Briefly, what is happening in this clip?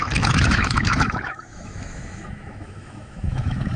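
A scuba diver breathing through a regulator, heard underwater.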